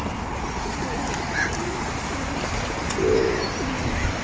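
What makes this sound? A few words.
birds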